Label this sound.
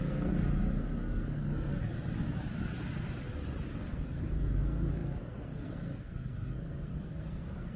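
motorcycle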